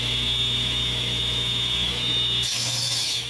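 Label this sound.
table saw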